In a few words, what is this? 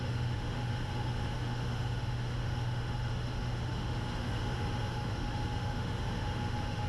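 aircraft engine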